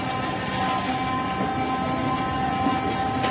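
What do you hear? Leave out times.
Electric vegetable pulping machine running, its motor giving a steady hum and whine as it grinds blanched spinach into paste.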